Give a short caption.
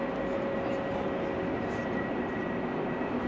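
Airbus A350-1000's twin Rolls-Royce Trent XWB turbofans at high thrust as the airliner climbs steeply overhead. The jet engine noise is loud and steady, with a few held whining tones in it.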